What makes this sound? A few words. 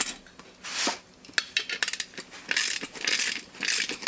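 ratchet wrench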